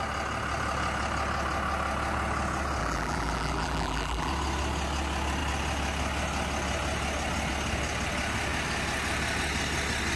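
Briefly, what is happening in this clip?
Engine of an asphalt tank truck running steadily at idle, a continuous low hum.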